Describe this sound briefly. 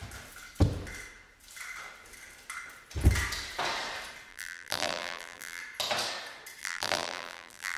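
A body thudding a few times onto a yoga mat over a wooden floor as a man drops and lies down, among repeated hissing rushes and a faint steady ringing tone.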